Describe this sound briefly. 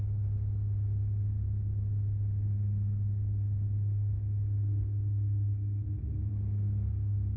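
Bombardier Dash 8 Q400's turboprop engine and propeller at takeoff power, heard from a window seat inside the cabin as the aircraft takes off and climbs. It is a loud, steady drone with a strong low hum.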